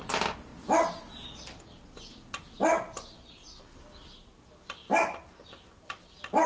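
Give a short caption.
A dog barking repeatedly.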